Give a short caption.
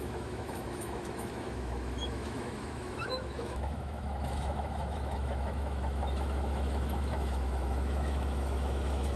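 Heavy diesel earthmoving machinery running steadily under load, with a deep low engine drone.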